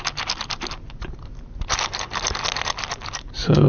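Fast, light finger tapping on a small hard object held right at the microphone: a quick run of small clicks that thins out about a second in and picks up again about two seconds in.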